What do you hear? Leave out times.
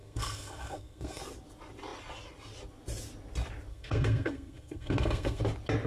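Wooden spoon scraping and stirring breadcrumbs as they toast in a frying pan. The strokes are irregular.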